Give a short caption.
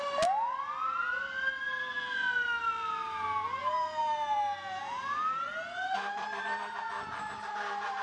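Fire engine siren sounding as the truck pulls out.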